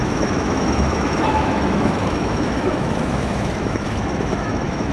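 City street ambience: a steady wash of traffic and crowd noise, with a thin high whine over it.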